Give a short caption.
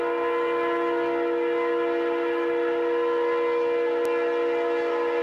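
Diesel freight locomotive's multi-chime air horn sounding for the grade crossing: a long blast, a brief one.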